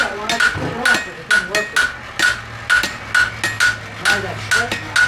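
Hammer striking hot iron on an anvil in a steady rhythm, about two blows a second, each blow with a bright ringing anvil tone.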